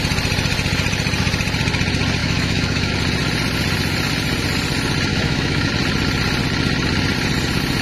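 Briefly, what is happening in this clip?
Band sawmill running steadily as its blade cuts a long slab from a large log.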